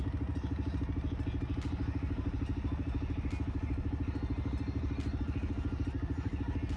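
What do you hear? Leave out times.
A nearby off-road vehicle's engine idling steadily with a fast, even firing pulse.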